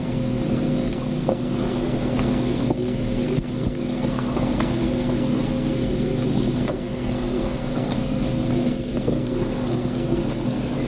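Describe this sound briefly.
Played-back recording of wind turbine noise, a continuous machine hum with several steady tones over a noisy rumble, presented as a continuous type of human-made noise exposure.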